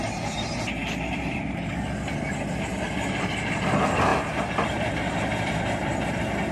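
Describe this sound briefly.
Dump truck's diesel engine running steadily while its bed tips.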